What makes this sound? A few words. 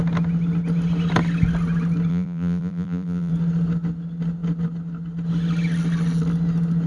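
boat motor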